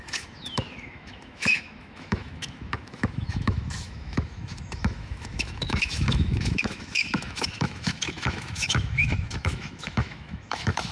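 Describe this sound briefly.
Basketball bouncing on a court during one-on-one play.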